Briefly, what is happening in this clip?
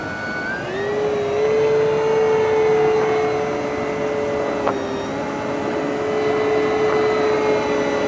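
Electric motor and propeller of an FMS Cessna 182 1500mm RC plane in flight.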